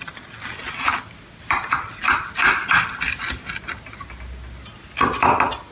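A knife cutting through a baked kunafa's crisp shredded-pastry crust: a soft scrape, then a run of sharp crunches, loudest around the middle and again about five seconds in.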